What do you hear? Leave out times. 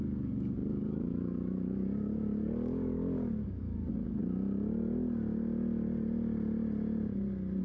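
ATV engine running under changing throttle on a rough dirt trail, its pitch rising and falling as the quad speeds up and eases off.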